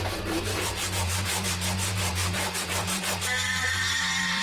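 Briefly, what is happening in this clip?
Cast iron hammer head rubbed back and forth on sandpaper in quick, even strokes.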